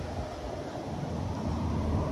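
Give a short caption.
Wind buffeting the microphone.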